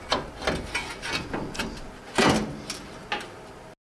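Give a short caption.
Chrome headlight bezel being handled and fitted against the truck's sheet-metal front end.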